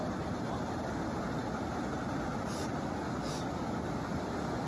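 Mountain stream rushing over boulders in a small cascade into a pool: a steady, loud rush of water.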